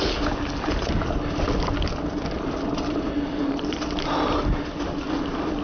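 Giant Fathom 2 hardtail mountain bike riding down a dirt trail: tyres rolling and the bike rattling and knocking over bumps, over a steady hum, with one louder knock about three quarters of the way through.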